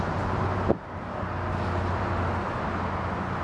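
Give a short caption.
Steady low engine rumble mixed with outdoor noise.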